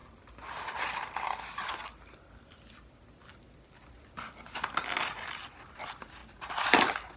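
McDonald's fries being eaten close to the microphone: three bursts of crunching and rustling, the last the loudest, near the end, with small mouth clicks between.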